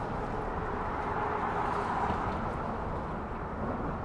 Pulaski Bridge, Long Island City, NY, Verenigde Staten - Bridge traffic
Zoom H4n Pro placed on ground level of bridge